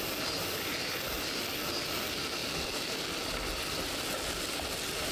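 Chicken and tomato curry sizzling in a pot on a gas camp stove as a wooden spoon stirs it, a loud steady frying hiss with a few low knocks of the spoon.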